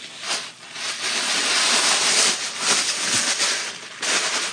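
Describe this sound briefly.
Rustling and handling noise with scattered soft clicks, as haul items and their packaging are moved about and picked up.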